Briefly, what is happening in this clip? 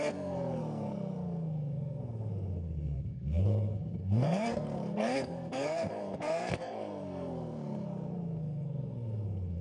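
2010 Chevrolet Camaro 3.6-litre V6 with BBK long-tube headers, high-flow cats and a Supertoy axle-back exhaust, free-revved while standing. It gives a long series of sharp blips, each rising fast and dropping back slowly to idle.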